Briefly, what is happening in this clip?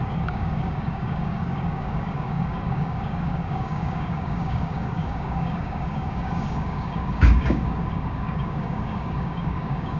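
223-series electric train standing still while held at a signal, its onboard equipment humming steadily with a thin steady tone above the low hum.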